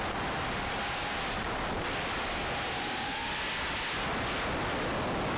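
FPV racing quadcopter in fast, low flight, heard from its onboard camera: a steady rush of wind and propeller wash with a faint motor whine that rises a little in pitch about halfway through.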